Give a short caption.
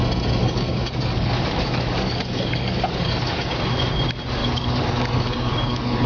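Close tornado winds and wind-driven rain beating on a vehicle, heard from inside, over a steady low hum like an idling engine.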